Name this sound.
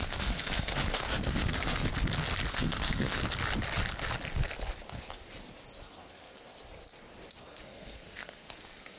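footsteps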